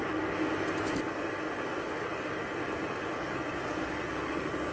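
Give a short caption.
Robot vacuum cleaner running: a steady whir of its suction motor and spinning brushes, with occasional light clicks and knocks.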